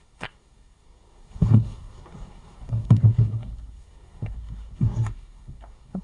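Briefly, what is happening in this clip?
Hand reassembly of a restored cast-iron meat grinder: the front ring nut is screwed onto the barrel threads, with metal clicking and scraping and the body knocking on the bench. The sound comes in three bursts.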